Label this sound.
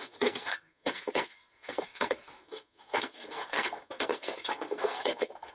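handling noise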